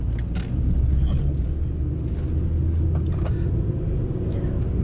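Fiat Panda driving, its engine and road rumble heard from inside the cabin as a steady low drone, with a few short clicks.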